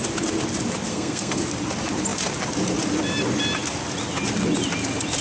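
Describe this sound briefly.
Birds calling in short, scattered chirps over a low, steady background noise, with a few sharp clicks.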